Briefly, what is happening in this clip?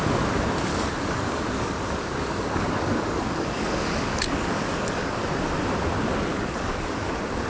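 Ocean surf washing and breaking over shoreline rocks in a steady rush, with a little wind on the microphone.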